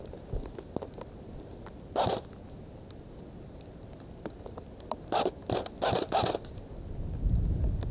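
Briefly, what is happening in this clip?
Scattered sharp clicks and snaps.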